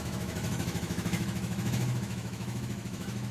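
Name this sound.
motor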